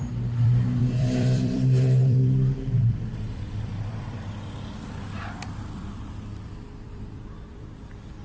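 A motor vehicle passes close by with its engine running at a steady pitch, loud for about three seconds and then fading away.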